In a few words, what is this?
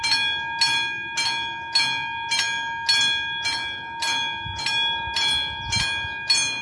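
crossing bell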